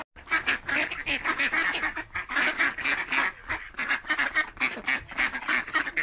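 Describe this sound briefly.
A flock of mallards quacking in a rapid, dense, overlapping chatter.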